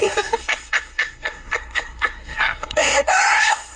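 A person laughing in quick, rapid bursts, with one longer high-pitched squeal of laughter about three seconds in.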